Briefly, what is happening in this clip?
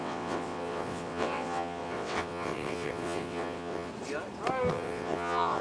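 Indistinct voices of several people talking and calling out at once, with a few sharp clicks or knocks among them.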